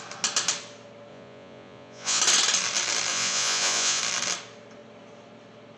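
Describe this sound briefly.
Wire-feed welder tack-welding a steel C-notch into a truck's frame rail.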